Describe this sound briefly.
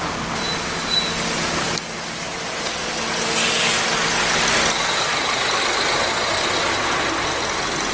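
Car engine idling with a steady low hum over a rushing background noise.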